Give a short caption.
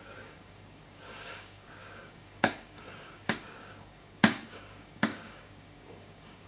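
Fingers tapping and clicking on a plastic ketchup squeeze bottle.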